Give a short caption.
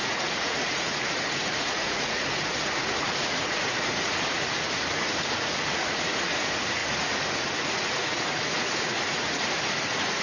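Heavy rain falling steadily on grass and leaves, a dense, even hiss of drops.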